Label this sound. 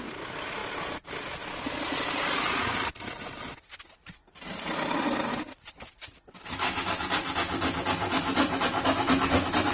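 hand saw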